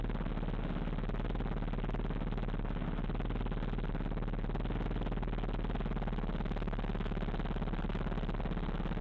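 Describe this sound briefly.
The 3W two-stroke gasoline engine of a giant-scale RC model airplane runs loud and close at low throttle, propeller turning.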